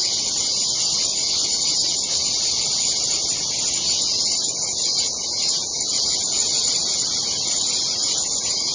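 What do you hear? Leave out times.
Cicadas singing.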